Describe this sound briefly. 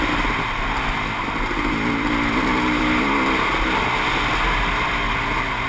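Kawasaki KX500 two-stroke single-cylinder dirt bike running along a trail, its engine note rising and falling with the throttle, heard from a helmet-mounted camera.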